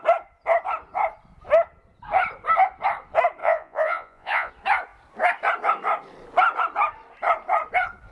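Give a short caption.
A group of young shelter dogs barking together, short barks overlapping almost without pause, with only brief gaps.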